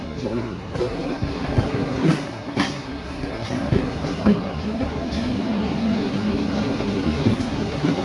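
Passenger train coaches rolling past along the platform: a steady rumble with irregular clicks and knocks as the wheels cross the rail joints. A steady low hum comes in about halfway through.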